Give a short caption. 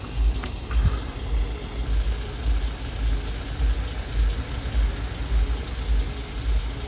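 Crickets chirping in a fast, even pulse, over a low, uneven rumble.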